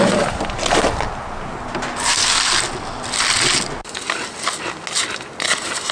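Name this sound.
cereal pouring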